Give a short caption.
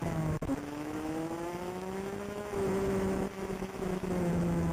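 Honda CR85's 85cc two-stroke single-cylinder engine revving under a rider, its pitch climbing and falling with the throttle.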